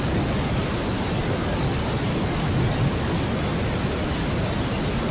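Steady, even background hiss with nothing standing out above it.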